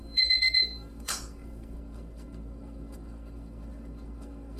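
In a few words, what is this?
alarm buzzer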